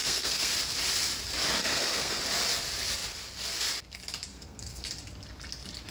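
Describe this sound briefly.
Thin plastic produce bag crinkling and rustling as it is handled and filled with greens.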